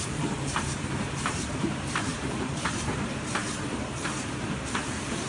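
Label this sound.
printing press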